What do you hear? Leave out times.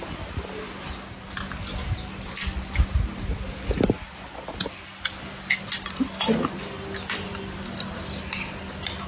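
Chickens clucking in the background.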